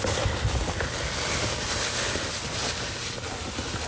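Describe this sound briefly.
Handling noise from a cardboard box and a phone being moved about.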